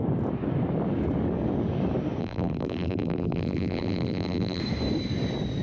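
F-15 fighter jet's twin jet engines running loud as it lands and rolls out, with a high whine that comes in about two and a half seconds in and slowly falls in pitch.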